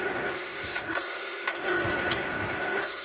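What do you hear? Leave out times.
Cordless drill running a pilot bit through the metal frame of a golf cart's rear seat: a steady motor whine broken by a few sharp clicks.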